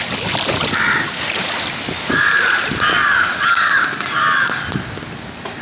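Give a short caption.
Crows cawing.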